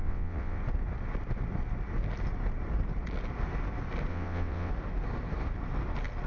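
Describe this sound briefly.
Wind buffeting the microphone of a bicycle-mounted camera while riding, mixed with road and tyre rumble: a loud, steady, muffled rush with scattered crackles.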